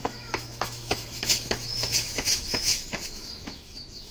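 A run of about a dozen sharp, irregular clicks and taps that stops about three and a half seconds in, over faint high bird chirping.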